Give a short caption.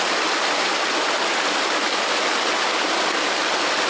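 Several waterfalls pouring down a rock face into a pool: a steady, even rush of falling water, mostly hiss with little deep rumble.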